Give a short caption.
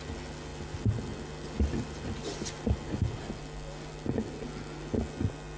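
Steady electrical hum from a public-address system.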